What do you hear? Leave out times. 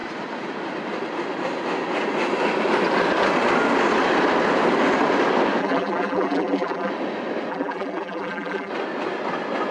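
Freight train of open-top hoppers, tank cars and covered hoppers rolling past close by: steel wheels clattering over the rail joints and the cars rattling.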